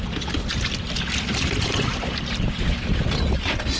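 Wind rumbling on the microphone, with scattered small clicks and knocks as a landing net and a caught trout are handled in a small aluminum boat. The sharpest knock comes near the end.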